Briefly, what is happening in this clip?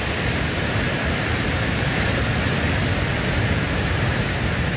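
Big ocean surf breaking and washing over a rocky lava shoreline.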